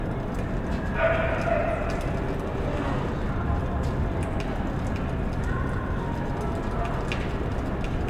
Köln, Maastrichter Str., backyard balcony - night ambience
backyard, night ambience: city sounds, voices, echo of trains
(SD702, Audio Technica BP4025)
Köln, Deutschland